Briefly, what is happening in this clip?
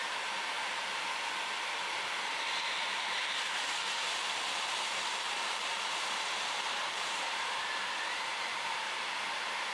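Construction heat gun blowing a steady hiss of hot air up onto an LED bulb's aluminium LED board, heating it to melt the solder so an LED can be lifted off.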